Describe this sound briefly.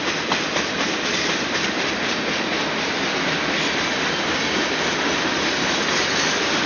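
Freight cars of a long mixed freight train rolling past: a steady rumble and clatter of steel wheels on the rails.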